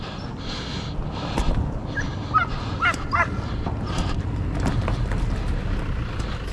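Hunting dog yelping and whining in short high, wavering cries: one near the start, then a cluster of three or four about two to three seconds in. Underneath are scattered crunching clicks of steps on gravel and a low rumble.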